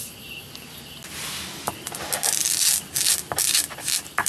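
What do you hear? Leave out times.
A round hand stone worked against a flat stone grinding slab (Nepali lohoro and silauto) to grind dry spices.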